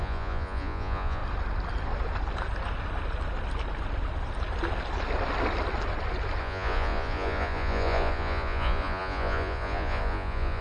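Small waves lapping and washing against the rocks at the water's edge, with a steady low wind rumble on the microphone.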